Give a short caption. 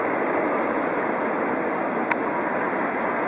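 A Toyama Chiho Railway Centram low-floor tram running.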